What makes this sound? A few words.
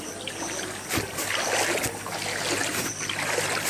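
water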